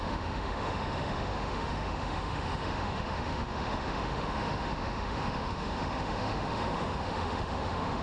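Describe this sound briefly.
Steady wind and road noise from riding a Honda Lead scooter through a road tunnel, with the scooter's engine and the surrounding car traffic running underneath.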